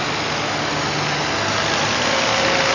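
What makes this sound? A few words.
tractor engine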